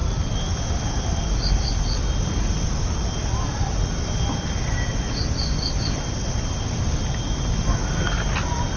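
Insects, crickets among them, chirping steadily in high, thin tones, with a short run of three or four quick high chirps every few seconds.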